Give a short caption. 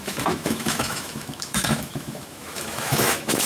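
Handling noise as a crucian carp in a landing net is lifted onto a wooden fishing platform.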